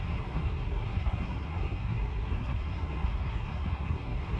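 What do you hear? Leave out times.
Steady low rumble of an NS VIRM double-deck electric train running along the track, heard from inside the driver's cab.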